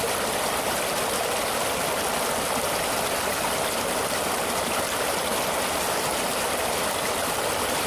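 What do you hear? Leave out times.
Shallow rocky stream rushing and splashing over stones and a fallen log in a steady, unbroken hiss of white water.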